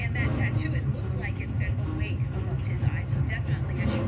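Indistinct voices in short fragments over a steady low rumble.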